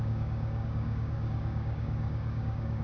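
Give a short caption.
A steady low mechanical hum with several constant tones, unchanging throughout.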